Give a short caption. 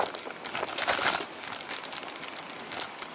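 Ride noise from a bicycle on city streets.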